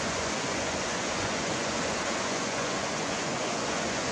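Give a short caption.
Shallow river rushing over stones and rapids, a steady rush of water.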